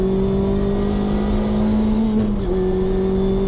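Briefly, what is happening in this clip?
Modified Mazda MX-5 ND's 2.0-litre four-cylinder engine, with a custom 4-into-1 exhaust manifold and Cobalt muffler, being driven hard. The revs repeatedly climb and drop back at gear changes.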